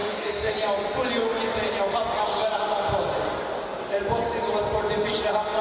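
A man announcing into a microphone over a public-address system.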